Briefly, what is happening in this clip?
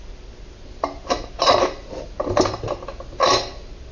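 Metal tools and hardware clinking and knocking together as they are handled, in irregular clusters of sharp clicks with a little ringing.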